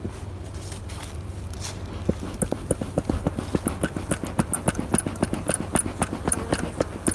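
Bee smoker being pumped over an open hive: a rapid run of sharp clicks and puffs, about four a second, starting about two seconds in, over a faint steady low hum.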